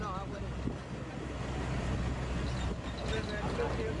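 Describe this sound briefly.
Engine of an open-air shuttle tram running as the tram drives along, heard from a seat aboard.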